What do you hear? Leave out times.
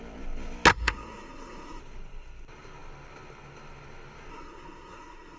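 Husaberg TE300 two-stroke enduro bike engine running under changing throttle.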